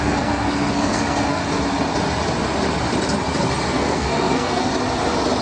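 Heavy dump trucks driving on a dirt haul road: steady engine and tyre noise that cuts off suddenly near the end.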